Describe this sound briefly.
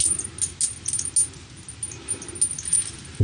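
Metal charm bracelet jingling in quick, small clicks as the arms work the hair into a braid.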